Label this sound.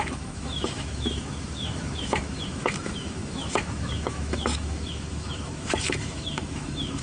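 knife chopping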